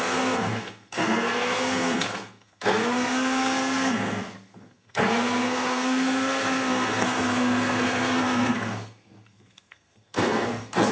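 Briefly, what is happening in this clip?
Stick blender pulsed in a pot of thick lentil soup, its motor pitch rising as it spins up at each start.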